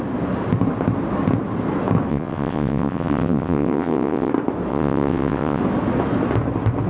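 Fireworks display: rapid bangs and crackles of aerial shells bursting, coming thick for about five seconds and then thinning out.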